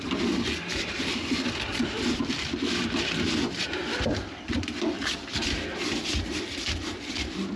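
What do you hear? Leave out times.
Irregular knocks, clicks and scraping from working on a kitchen sink's brass drain pipes with gloved hands and tools, during a job to clear a grease-clogged drain line.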